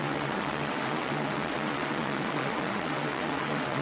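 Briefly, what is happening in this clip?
Large Mastercraft metal floor fan running steadily: an even rush of moving air over a constant low hum.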